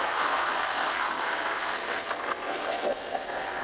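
Audience laughing: a continuous mass of many overlapping voices, with no single speaker clear.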